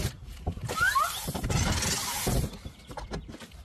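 Mityvac hand fluid pump and hose pushing the last of the fluid into the transmission fill hole: small clicks and two short rising squeaks about a second in, then a hiss lasting under a second, and the hose is pulled free.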